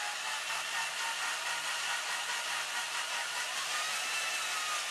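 Electric drill running steadily, spinning an engine valve through a rubber hose on its stem to lap it into its seat with lapping compound. The motor's whine rises slightly in pitch a little past the middle, then settles.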